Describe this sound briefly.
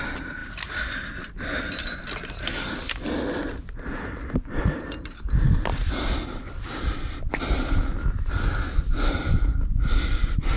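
Metal climbing gear clinking and knocking in irregular clusters.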